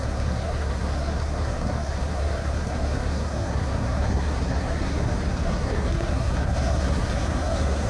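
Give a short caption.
1991 International 4900 dump truck's diesel engine idling, with a few brief hisses.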